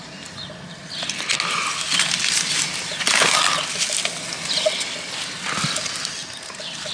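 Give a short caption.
Scattered small cutting and handling sounds: pruning shears snipping and a knife shaving an olive scion for a crown graft, with a few sharp clicks and rustling of dry grass.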